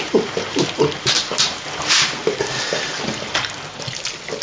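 Young puppies lapping and slurping milk from a shallow dish, with short puppy whimpers in the first second or so.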